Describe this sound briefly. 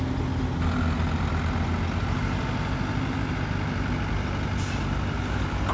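Heavy diesel engine of earthmoving machinery running under load, its speed stepping up and down several times.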